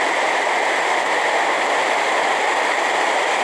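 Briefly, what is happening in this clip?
Waterfall rushing: a steady, even roar of falling and running water that does not change.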